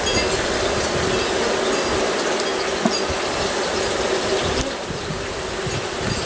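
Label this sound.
bees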